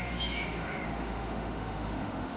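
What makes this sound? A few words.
sheep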